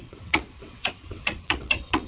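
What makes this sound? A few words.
hammer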